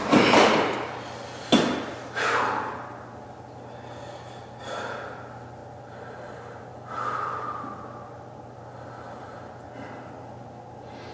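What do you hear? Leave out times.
A man breathing hard through a set of bench dips.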